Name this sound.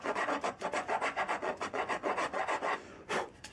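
file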